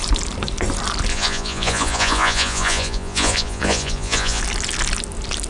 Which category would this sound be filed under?
Sound effects > Objects / House appliances